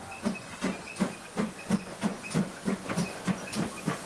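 GWR small prairie tank locomotive 5526 working slowly past at close range: a steady beat of about three exhaust chuffs a second, growing louder as it nears.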